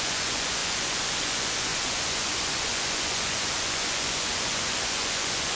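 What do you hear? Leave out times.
Loud, steady static hiss replacing the recording's audio: a sound-capture fault in which the audio dropped out and left only noise.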